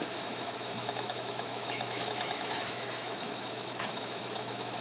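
Room tone: a steady low hum under even background noise, with a few light clicks in the second half.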